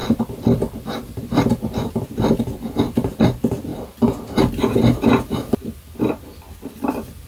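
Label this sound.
metal scraping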